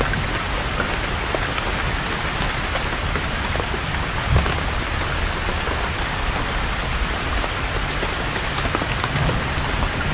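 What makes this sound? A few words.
rain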